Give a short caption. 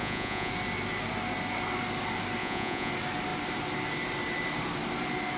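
Solid-wall pipe extrusion line running.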